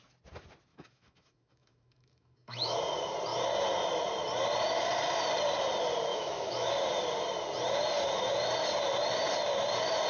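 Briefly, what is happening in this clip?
Electric balloon pump switched on and off.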